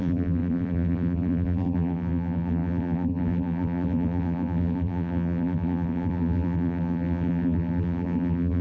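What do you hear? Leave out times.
Tatra T3R.PLF tram running along its track with a steady rumble.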